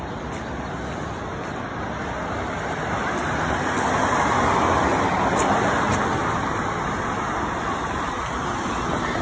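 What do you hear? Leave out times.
City street traffic.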